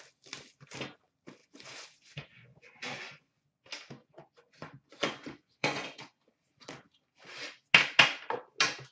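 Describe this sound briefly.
Hands unwrapping and opening a hockey card tin: irregular crinkling and rustling of plastic wrap and packaging, in many short scrapes with small clicks and knocks between them.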